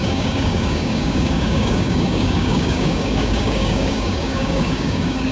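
Freight train of covered hopper cars rolling past at a grade crossing: steady noise of steel wheels running on the rails.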